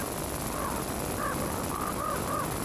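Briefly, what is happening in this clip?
Ravens calling at a carcass.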